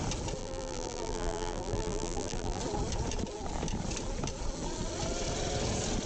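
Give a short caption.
Oset 24 electric trials bike being ridden: the electric motor's whine rises and falls with the throttle. Underneath is a steady rumble and rattle of the tyres and bike over a rough, rocky dirt trail, with scattered knocks.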